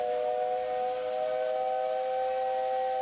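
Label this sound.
steam whistle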